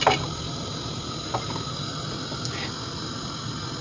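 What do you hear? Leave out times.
Panch phoron seeds frying in hot oil in a wok: a steady faint sizzle.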